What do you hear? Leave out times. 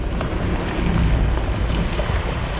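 Steady wind buffeting the microphone over a low engine rumble while under way.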